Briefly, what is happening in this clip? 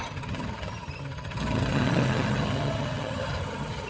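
Diesel farm tractor engine running with a clattering beat, revved up and let down several times as its hydraulics tip a loaded trolley, with a few sharp knocks as the load shifts and clods drop.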